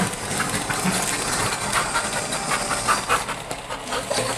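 A dog panting in short, irregular breaths as it clambers about.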